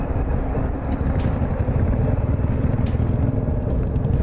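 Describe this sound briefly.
Royal Enfield motorcycle engine running steadily at cruising speed, heard from the saddle, with rushing wind and road noise on the microphone.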